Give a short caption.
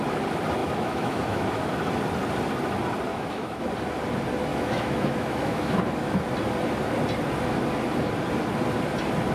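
Rows of jute yarn winding machines running: a steady, dense mechanical clatter with a few faint ticks.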